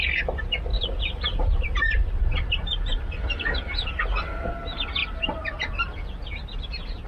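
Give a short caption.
A small flock of young chickens of mixed breeds peeping and chirping: many short, high-pitched peeps in quick runs, on and off throughout.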